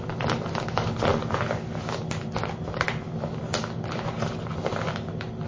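Plastic zip-lock bag crinkling and crackling irregularly as it is handled and sealed shut.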